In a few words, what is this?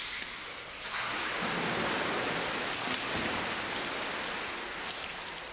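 rain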